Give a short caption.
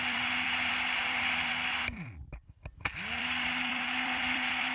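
Pressure washer running with a snow foam lance spraying: a steady motor hum under a loud spray hiss.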